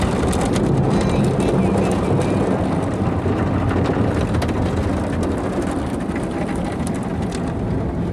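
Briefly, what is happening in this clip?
Automatic car wash working over the car, heard from inside the cabin: a steady rush of water spraying and drumming on the windows and body.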